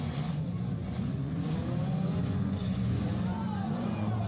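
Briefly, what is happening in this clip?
Engines of several compact demolition-derby cars running and revving hard throughout as they drive and ram one another.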